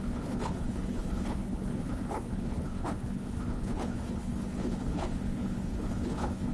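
Desktop printer running through a print job: a steady hum with a sharp click a little less than once a second.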